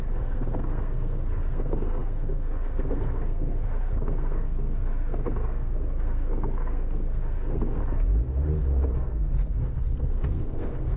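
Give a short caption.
Small 4x4 driving slowly over a rough, rutted dirt track, heard from inside: steady engine and tyre rumble.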